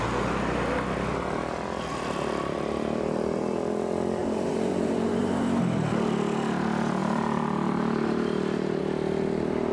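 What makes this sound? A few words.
jet engine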